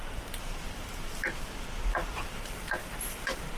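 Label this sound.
traffic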